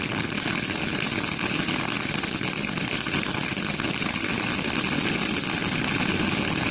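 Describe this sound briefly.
Ground fountain firework spraying sparks with a steady, loud, rushing hiss.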